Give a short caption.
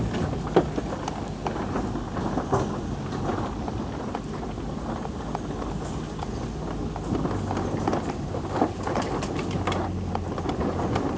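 Wind buffeting and handling noise on a handheld phone microphone outdoors, over a steady low hum.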